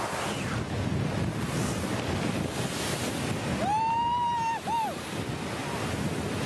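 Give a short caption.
Wind rushing over a skydiver's helmet camera in freefall, a steady loud roar of air.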